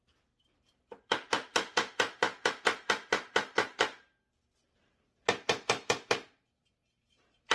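Stihl TS 350 Super cut-off saw muffler rapped repeatedly against a workbench to knock out the carbon clogging it. There are three runs of quick sharp knocks at about six a second: a long run of nearly three seconds and two shorter ones near the end.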